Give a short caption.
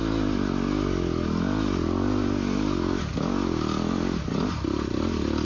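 Yamaha WR250R's single-cylinder four-stroke engine running while the bike is ridden.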